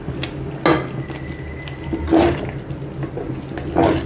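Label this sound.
cooking pan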